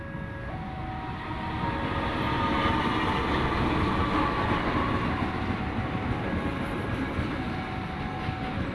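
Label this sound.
train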